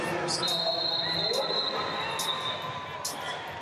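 Wrestling arena ambience: short thuds and slaps of wrestlers' feet and bodies on the mat, several times, over the noise of a large hall with distant voices calling out.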